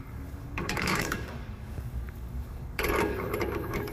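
Steel spacers clinking against each other and the brake lathe arbor as they are slid on by hand: a cluster of metallic clinks about a second in, and a denser run of clinks from about three seconds in.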